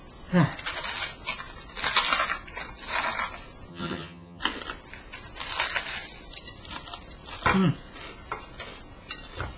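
Crunching and tearing of a thick, crusty deep-fried batter coating being bitten into and chewed, in irregular crackly bursts, with a hummed 'mm' about half a second in and again near the end.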